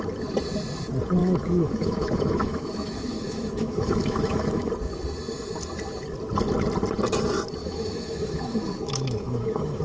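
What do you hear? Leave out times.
Scuba regulator breathing heard underwater.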